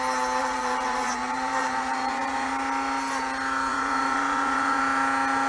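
Corded rotary tool running steadily at high speed, grinding down electrical connectors so they fit; its pitch sags slightly about half a second in, then holds.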